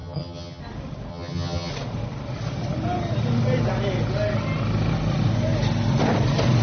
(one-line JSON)
{"title": "Bénin, Cotonou - Bénin-Cotonou-Zemsinthestreet", "date": "2018-12-06 11:54:00", "description": "We hope there will be many more!", "latitude": "6.36", "longitude": "2.40", "altitude": "8", "timezone": "Africa/Porto-Novo"}